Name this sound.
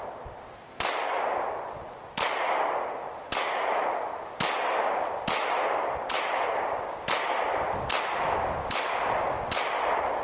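pistol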